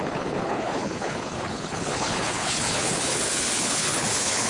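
Jet airliner on final approach with landing gear down, its engine roar building as it comes in low and peaking as it passes directly overhead about four seconds in, with a loud hissing whine on top, then starting to fade.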